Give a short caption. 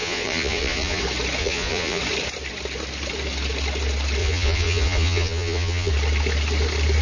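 Spring water running and splashing over rocks while a freshly dug tree root is rinsed in the stream.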